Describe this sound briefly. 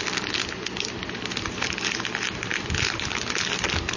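Thin clear plastic candy wrapper crinkling and crackling in quick, irregular clicks as fingers untwist and pull it open.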